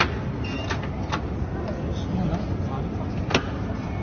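Background noise of a showroom hall, with faint voices of other visitors and three short, sharp clicks or taps.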